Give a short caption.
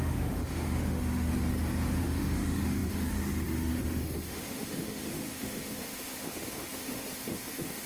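Outboard motor driving an aluminium boat at speed, its engine note steady over the hiss of spray and water along the hull.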